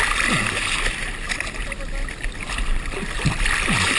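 Sea water sloshing and lapping against a camera held at the surface, with a few short gurgles that drop in pitch.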